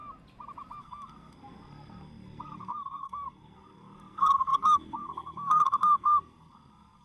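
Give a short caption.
Zebra dove (perkutut) singing over and over.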